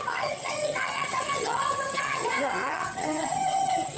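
Several voices calling out and talking over one another excitedly, some calls drawn out, over a faint hiss of burning fountain fireworks and sparklers.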